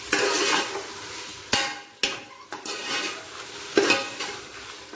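A metal spoon stirring and scraping onion, mint and tomato masala frying in a steel pressure cooker pan, over a steady sizzle. The scrapes come louder three times: about half a second in, near two seconds, and at about four seconds. The tomatoes are being fried down into a sauce.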